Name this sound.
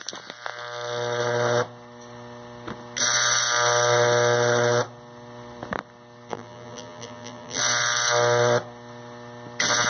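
transformer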